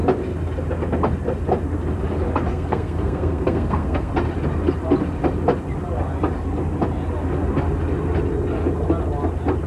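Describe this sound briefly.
Passenger car wheels rolling over jointed track: a steady rumble with many irregular clicks and knocks as the wheels cross the rail joints.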